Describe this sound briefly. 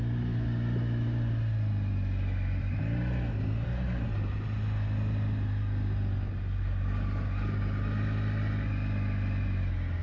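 Polaris RZR side-by-side's engine running as it is driven over a rough trail, its pitch rising and falling repeatedly as the throttle is worked.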